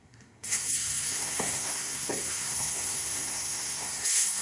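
Pressurised airsoft gas hissing steadily out of an upturned can of Magnum Power gas as it charges a Tokyo Marui M870 airsoft shotgun. The hiss starts about half a second in and cuts off just before the end.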